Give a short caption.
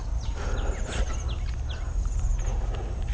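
Evening orchard ambience.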